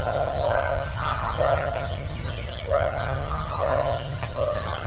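Short animal calls repeating irregularly, one or two a second.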